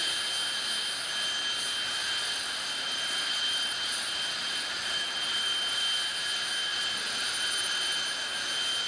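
Jet dragster's turbojet engine running steadily, a constant high-pitched whine over a rushing hiss, with no change in pitch.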